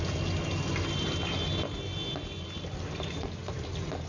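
Chopped onions and beans frying in oil in a pressure cooker with a steady sizzle. A steel spoon clinks a few times against the plate and pan as peas are scooped in.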